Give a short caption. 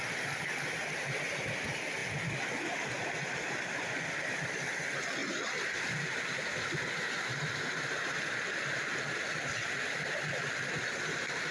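Shallow stream running over rocks: a steady rush of flowing water.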